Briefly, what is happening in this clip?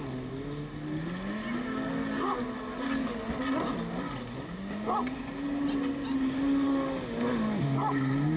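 Yamaha FZR personal watercraft (jet ski) engine on the water.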